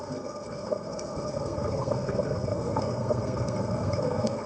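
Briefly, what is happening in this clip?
Underwater sound recorded through a camera housing.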